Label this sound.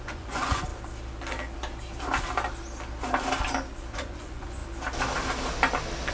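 frying oil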